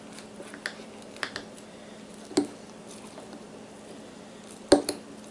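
A metal utensil stirring thick sourdough starter in a glass jar, with soft squishing and scattered sharp clicks against the glass, the two loudest near the end.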